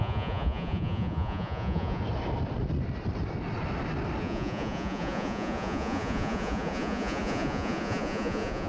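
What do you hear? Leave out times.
Airbus A380's four Engine Alliance GP7200 turbofans at approach power as the airliner passes low on final approach.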